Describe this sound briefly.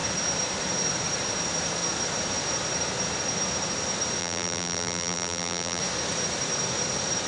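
Boeing 929 jetfoil's gas turbines running with a steady high whine as the vessel manoeuvres slowly away from the pier.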